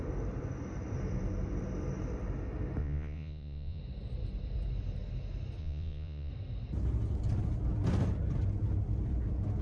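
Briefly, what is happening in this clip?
Steady low rumble of a van's engine and tyres on the road, heard from inside the cabin.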